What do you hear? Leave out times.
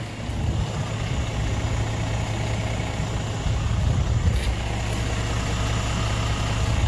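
Scania R450 tractor unit's 13-litre six-cylinder diesel idling steadily.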